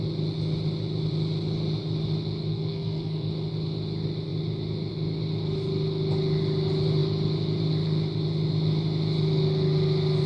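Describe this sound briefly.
Electric potter's wheel motor running with a steady low hum while clay is thrown on it, with a fainter higher whine that shifts slightly in pitch now and then.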